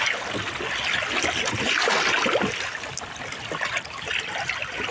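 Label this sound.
water splashing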